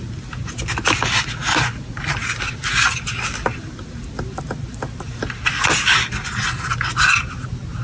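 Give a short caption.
An Astro A10 Gen 2 plastic gaming headset being handled: faint rubbing and scraping of its plastic shell, headband and fabric earcups, with a few sharp clicks.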